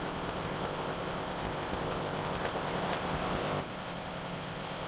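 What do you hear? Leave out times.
Motorcycle engine running at a steady cruise under wind noise, its note creeping slowly higher.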